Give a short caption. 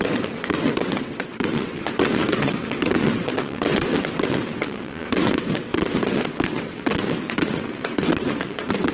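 Aerial fireworks bursting overhead: a rapid, near-continuous run of bangs and crackles.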